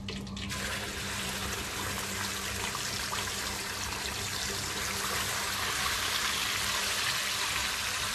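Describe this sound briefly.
Hot cooking oil in a pan crackling lightly.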